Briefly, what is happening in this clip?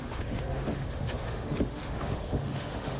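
Wind buffeting a bow-mounted camera's microphone over the rush and splash of water as a flatwater racing kayak is paddled steadily, each paddle blade splashing in and out.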